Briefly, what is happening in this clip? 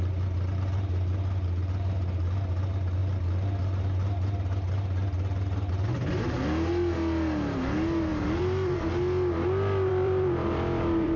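Jet sprint boat's engine heard onboard, idling steadily.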